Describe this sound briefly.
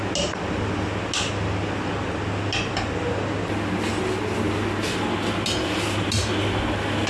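A metal serving spoon clinking and scraping against a cooking pot as cooked rice is scooped out and served onto a platter.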